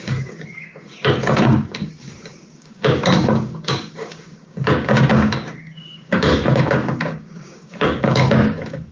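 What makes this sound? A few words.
rivet gun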